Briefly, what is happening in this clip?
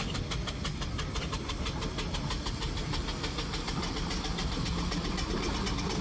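Steam traction engine towing a trailer, driving past at speed.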